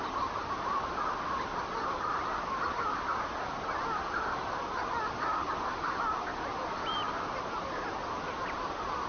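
Many Manx shearwaters calling at once, their cries overlapping in a continuous, dense chorus.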